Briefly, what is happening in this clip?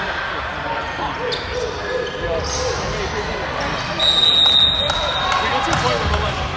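Indoor volleyball play in a large hall: players shouting and calling, ball strikes, and short high squeaks of sneakers on the wooden court, all echoing.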